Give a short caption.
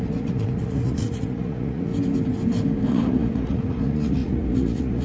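Copic alcohol marker nib stroking across cardstock in short, repeated scratchy strokes, colouring in a stamped image, over a steady background hum.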